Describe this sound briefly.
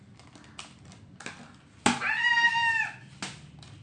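Plastic candy wrapper being handled and torn open, a run of short sharp crinkles and clicks.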